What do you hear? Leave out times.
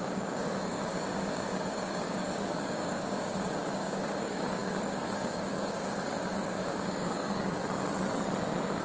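Homemade Tesla pulse-detonation engine running on LPG and compressed air: a loud, continuous combustion roar with a steady low buzzing hum and a faint high whistle. The engine is holding its resonance, firing steadily.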